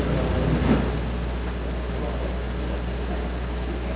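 Room tone: a steady low hum under a light even hiss.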